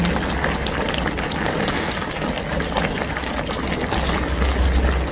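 A pot of liquid bubbling at a boil, with a dense crackle of small pops over a steady low hum.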